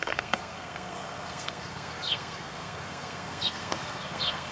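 Outdoor birds chirping: short, falling chirps about every second, with a quick trill near the end, over a steady low hum. A few light clicks near the start.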